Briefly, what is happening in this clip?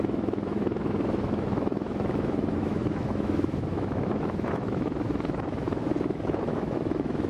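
Steady, loud drone of a V-22 Osprey tiltrotor's rotors and engines as it hovers and flies low over the sea.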